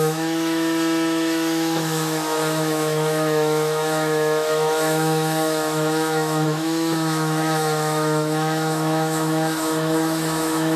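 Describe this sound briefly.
Handheld electric sander running with a steady motor hum while sanding down cured body filler on a car's wheel arch.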